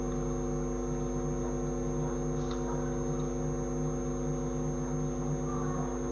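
Steady electrical hum and buzz: several fixed tones sounding together with a thin high whine above them, unchanging throughout, carried over an online video call's audio.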